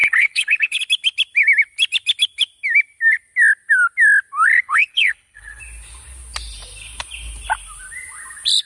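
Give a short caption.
White-rumped shama singing in bursts of quick, varied whistled notes that slide up and down.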